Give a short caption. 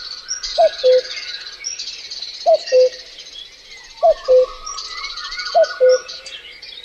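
Common cuckoo (Cuculus canorus) giving its two-note "cu-coo" call.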